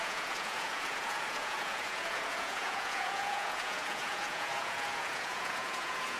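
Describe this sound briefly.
Large concert-hall audience applauding, a dense, steady clapping.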